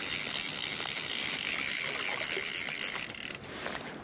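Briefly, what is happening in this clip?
Fly reel's click-and-pawl drag buzzing steadily with a hooked trout on the line.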